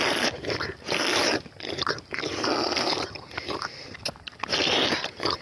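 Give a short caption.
Close-up eating sounds of tender palmyra fruit (ice apple, nungu): sucking and biting as the soft jelly is eaten straight from the cut fruit held to the mouth.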